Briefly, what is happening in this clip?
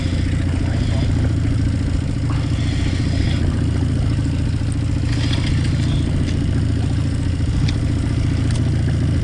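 A boat's outboard motor running steadily at low speed while trolling: a constant low engine hum with no change in pitch.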